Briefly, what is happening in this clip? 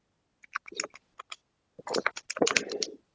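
Typing on a computer keyboard.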